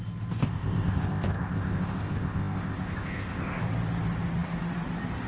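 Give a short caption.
Car engine idling steadily.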